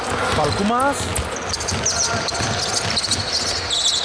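A basketball being dribbled on a hardwood court, bouncing in repeated low thuds, with sneakers squeaking on the floor from about one and a half seconds in.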